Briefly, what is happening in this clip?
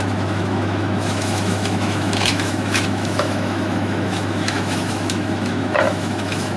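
Kitchen utensils clinking and knocking now and then: a knife on a wooden cutting board and a metal scoop against an ice cream tub and steel tray. A steady low hum runs underneath.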